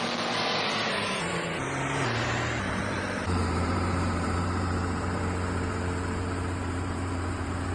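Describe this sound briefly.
Heavy diesel machinery.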